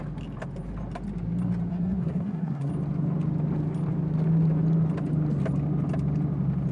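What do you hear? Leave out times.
Vehicle engine running steadily, heard from inside the cab while crawling over a rough, rocky dirt track, with loose rattles and knocks from the bumping.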